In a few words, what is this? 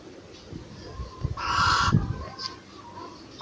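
barn owl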